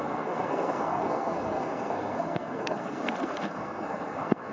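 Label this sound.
water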